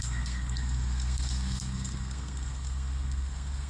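Small open wood fire crackling, with a few sharp isolated pops over a low steady rumble. A quick run of short high chirps sounds at the very start.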